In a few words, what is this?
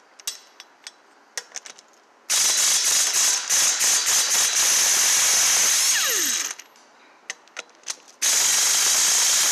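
impact wrench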